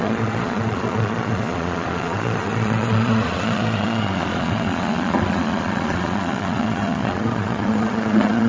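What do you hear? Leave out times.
Hitachi wheeled excavator's diesel engine running steadily as it digs and loads soil into a tractor trolley, with a few sharp knocks now and then.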